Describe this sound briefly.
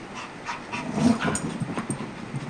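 Dog panting, with scattered faint clicks and rustles.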